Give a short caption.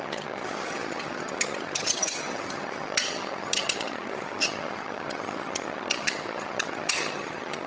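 Screwdriver and locking pliers clicking and scraping against a rusted, heated brake drum retainer screw on a Ferguson tractor as it is worked loose, at irregular intervals over a steady hiss.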